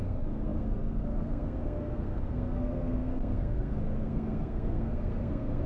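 2015 Cadillac Escalade ESV's 6.2-litre V8 and tyre noise heard from inside the cabin while cruising: a steady low engine hum over road rumble, its pitch shifting slightly now and then.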